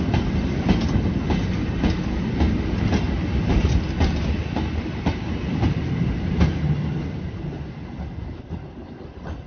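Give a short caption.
Loose-coupled goods wagons and brake vans rolling past close by: a steady wheel rumble with rapid clickety-clack and clanks over the rail joints.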